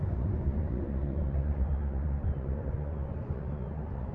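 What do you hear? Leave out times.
Steady rumble of road traffic that slowly fades, with a few faint high chirps.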